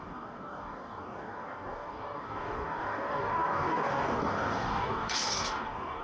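A road vehicle passing, its steady noise swelling to a peak about three and a half to four and a half seconds in and then easing off. A brief sharp clatter is heard about five seconds in.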